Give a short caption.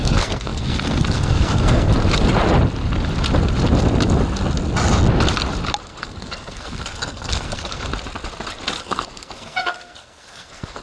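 Mountain bike ridden fast down a dirt trail: wind buffeting the camera microphone over the tyres and the rattle and knocks of the bike on rough ground.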